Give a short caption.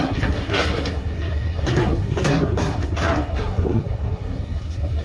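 Whole tuna being pulled by hand from a brailer net and dropped onto the deck, a string of irregular thuds and wet slaps over a steady low rumble.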